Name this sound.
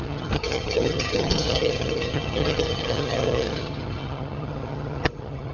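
shrine bell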